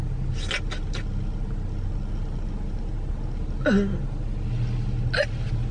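Steady low hum of a car's engine idling, heard from inside the cabin, with a few faint clicks about half a second in and a brief falling vocal sound, like a hiccup, about three and a half seconds in.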